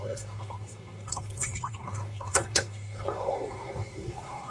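Water sloshing and dripping as a sponge scrubs the inside of a plastic bottling bucket partly filled with cleaning solution, with a few short splashes.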